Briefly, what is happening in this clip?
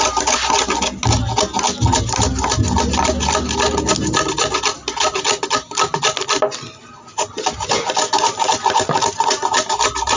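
A hand tool scraping back and forth on wood in rapid strokes as the top of a homemade wooden stool is smoothed, stopping briefly a few times.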